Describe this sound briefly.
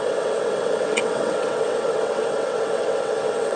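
Steady machine hum in a small workshop, running evenly.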